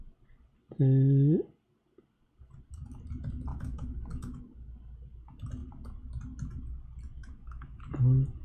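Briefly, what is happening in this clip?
Typing on a computer keyboard.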